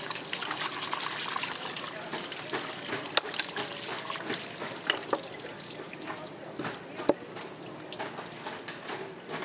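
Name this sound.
water tap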